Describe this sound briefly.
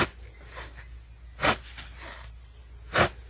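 Antique hay knife being driven down through a round hay bale, cutting hay and baling twine.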